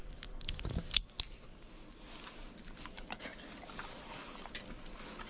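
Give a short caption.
Light jingling and irregular clicks of a dog's collar tags and leash hardware on a walk.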